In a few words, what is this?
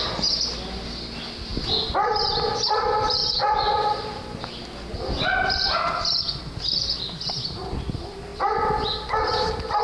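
dog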